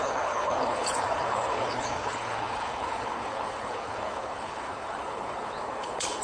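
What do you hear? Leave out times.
A steady rushing noise with no clear pitch.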